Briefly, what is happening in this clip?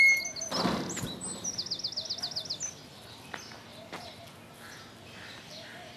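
Birds chirping.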